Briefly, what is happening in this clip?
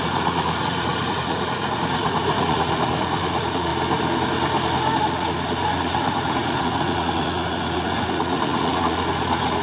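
Tractor engine running steadily while it pulls a rotary tiller, puddling waterlogged soil for a rice field.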